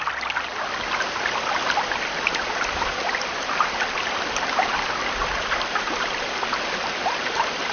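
River water rushing steadily over rapids, with many small gurgles and splashes.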